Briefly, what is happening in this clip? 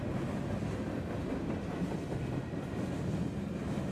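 Freight cars of a passing Norfolk Southern freight train rolling by close at hand: a steady rumble of steel wheels on rail, with scattered clicks as the wheels cross the rail joints.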